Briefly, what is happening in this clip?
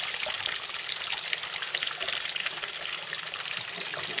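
A steady jet of water from a sea kayak's electric bilge pump splashing and trickling onto the lake surface, as the pump empties the flooded cockpit after a re-entry.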